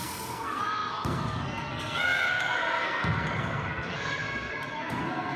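A volleyball bouncing on a sports-hall floor, with short high squeaks and voices in the background, all echoing in the hall.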